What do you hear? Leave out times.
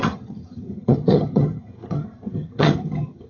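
Handling noises as cables and a router are moved about on a table: scattered light knocks and clicks.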